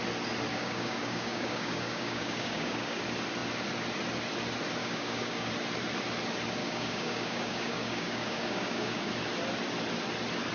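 Steady hiss and low hum of aquarium filtration equipment: water circulating and pumps running. A small brief tap near the end.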